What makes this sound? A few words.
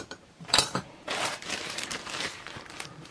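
metal parts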